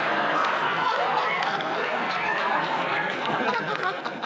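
Studio audience laughing, many voices at once, easing off a little near the end.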